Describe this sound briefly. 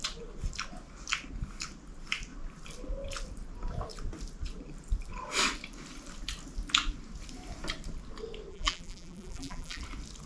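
Close-miked eating of dal bhat with lapsi pickle: steady wet chewing, lip smacks and mouth clicks.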